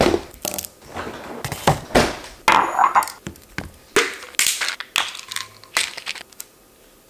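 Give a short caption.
Kitchen clatter from making breakfast.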